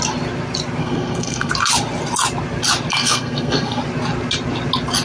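A man chewing food, faint, with irregular short mouth clicks and smacks starting about two seconds in.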